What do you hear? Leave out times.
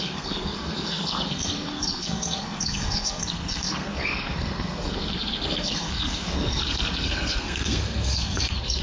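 Outdoor pond-bank ambience: birds chirping in repeated bursts over a low wind rumble on the microphone.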